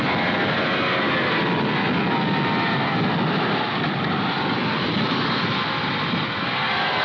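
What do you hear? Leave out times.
Two-stroke snowmobile engine running as the sled rides across the snow, its pitch rising and falling slowly as the speed changes.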